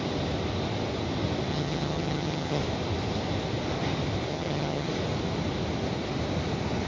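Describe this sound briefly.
Steady, even roar of ambient noise in a large underground metro station concourse, with no distinct events.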